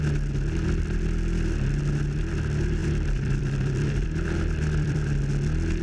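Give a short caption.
Dirt bike engine running under way on a dirt trail, its pitch rising and falling again and again as the throttle is opened and closed, with a steady hiss over it.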